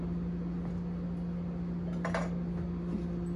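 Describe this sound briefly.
Microwave oven started: three short keypad beeps.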